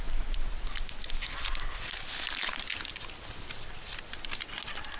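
Paper backing and wrapper of a first-aid dressing crinkling and tearing as it is peeled and handled, a run of irregular crackles and small rips.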